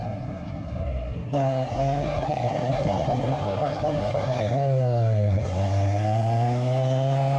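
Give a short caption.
Engine of a lifted off-road SUV running under load and revving as it drives through snow.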